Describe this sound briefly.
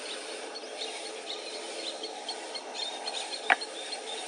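Outdoor swamp ambience.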